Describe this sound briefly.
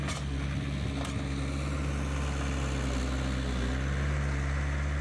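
Cat skid steer's diesel engine running steadily at close range.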